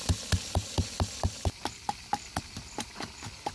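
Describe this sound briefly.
Wooden pestle pounding chilies and garlic in a wooden mortar.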